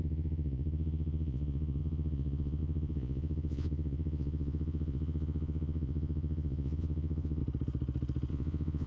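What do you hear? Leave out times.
Yamaha MT-125's single-cylinder four-stroke engine idling steadily through an aftermarket Akrapovic exhaust.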